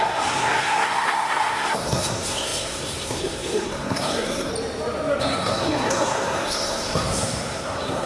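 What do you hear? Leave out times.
Indoor basketball game in play: the ball bouncing on the court amid indistinct shouting voices of players and spectators, all echoing in a large hall.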